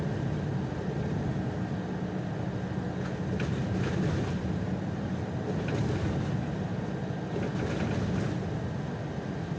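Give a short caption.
Solaris Urbino 18 III articulated city bus driving, heard from inside the passenger cabin: a steady engine drone mixed with road and tyre noise.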